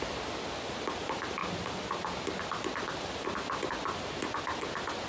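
A run of soft, irregular clicks, a few a second, starting about half a second in.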